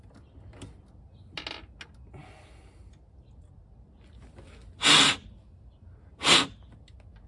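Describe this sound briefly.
Hands handling the plastic inner taillight housing and small bulbs, making scattered small clicks and taps.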